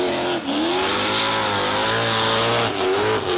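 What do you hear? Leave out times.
A car doing a burnout: the engine is held at high revs, its pitch swinging up and down constantly, over the steady noise of the spinning tyres.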